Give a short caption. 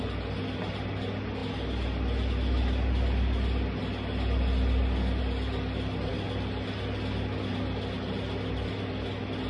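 Steady mechanical hum over an even hiss.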